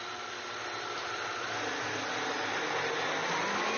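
Cordless drill driving a wood screw at an angle into a timber beam (a toenail screw). The motor whirs on suddenly and runs steadily, growing slowly louder as the screw bites in, with a heavier surge near the end.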